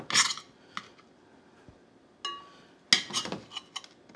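Metal spoon clinking and scraping against a metal saucepan while green beans are scooped out. There are several sharp clinks, one that rings briefly about two and a half seconds in, and a quick run of knocks about three seconds in.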